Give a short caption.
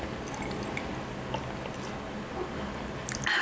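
Close-miked mouth sounds of a person drinking from a mug: swallowing and small wet clicks.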